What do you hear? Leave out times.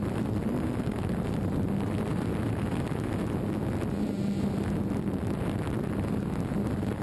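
DJI Phantom 2 quadcopter's four motors and propellers buzzing steadily, heard up close from the GoPro mounted on the drone.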